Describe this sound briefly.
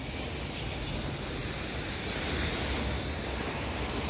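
Freight train of autorack cars rolling past close by, a steady rumble of wheels on the rails.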